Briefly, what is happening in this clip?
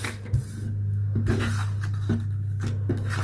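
Paper and card perfume sample sachets being handled and laid on a table.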